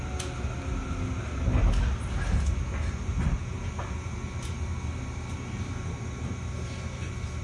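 A 211 series electric train running, heard from inside the car: a steady rumble of wheels on rail, with a few sharp clicks and a louder clatter about two seconds in.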